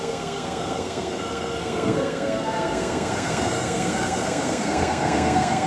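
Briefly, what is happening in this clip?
Osaka Metro 22 series subway train pulling away from the platform, its traction motors whining in a rising pitch as it accelerates, with wheel and rail noise growing louder as the cars pass.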